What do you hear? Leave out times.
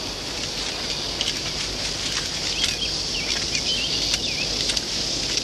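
Outdoor night-time-style ambience of insects chirping in a steady high hiss, with faint scattered bird chirps and a few light clicks.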